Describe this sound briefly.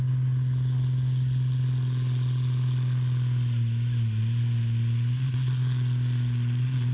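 John Deere pulling tractor's diesel engine running hard under full load with a steady drone, its speed sagging briefly a few times.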